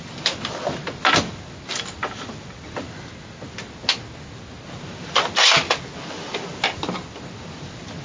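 Scattered clicks and light knocks of screws and a cordless drill being handled on a wooden tabletop, with one louder, brief clatter a little past halfway.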